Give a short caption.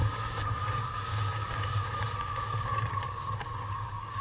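Airflow rushing over the microphone of a camera on a flying paraglider, a steady low rumble, with a steady whistling tone that slowly wavers up and down in pitch.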